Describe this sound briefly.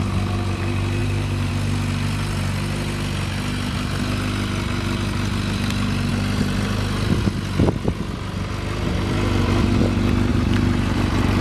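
Kawasaki ZRX400 inline-four engine idling steadily through an aftermarket carbon-fibre silencer, just after being started.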